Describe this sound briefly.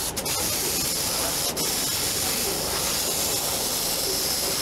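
A steady spraying hiss that holds level throughout, with a few very brief breaks.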